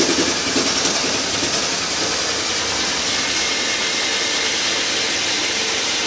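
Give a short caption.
Carpet-cleaning extraction machine's vacuum running steadily: an even, hissing noise that does not change.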